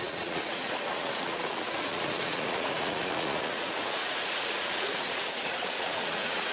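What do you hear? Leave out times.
Freight cars of a mixed freight train rolling past: a steady, loud clatter of steel wheels on the rails, with brief high-pitched wheel squeals a few times.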